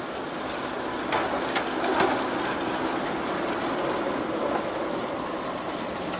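British Rail Class 08 diesel shunter running slowly past at close range, its engine humming steadily, with a few clicks and clanks from about one to two seconds in.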